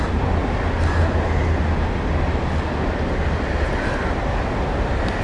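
Steady low rumble over a noisy outdoor background, easing about four seconds in.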